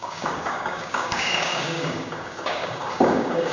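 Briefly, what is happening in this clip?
Table tennis ball clicking off paddles and the table in short rallies, an irregular series of sharp, light ticks.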